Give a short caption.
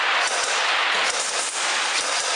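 Airsoft guns firing in several long bursts, each starting suddenly and trailing off, echoing through a large concrete hall.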